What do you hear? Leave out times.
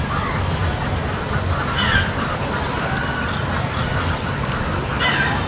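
Birds calling.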